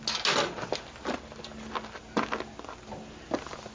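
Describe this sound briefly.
Sheet-metal panels of a clothes dryer cabinet knocking and clattering as they are pried loose, lifted off and set down: a string of irregular knocks and thunks.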